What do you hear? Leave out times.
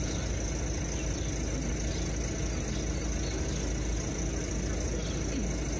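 Steady outdoor background noise: a low rumble with a faint steady hum and a few faint, short high chirps scattered through it.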